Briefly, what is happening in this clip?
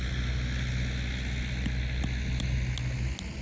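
A motor running steadily with a low hum.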